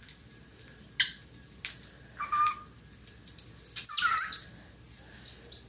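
Cockatiel giving a few short, sparse whistled chirps, the loudest a brief warbling whistle with quick pitch slides about three and a half seconds in.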